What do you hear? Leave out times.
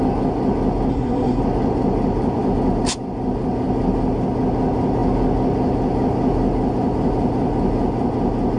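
Diesel locomotive engine idling steadily.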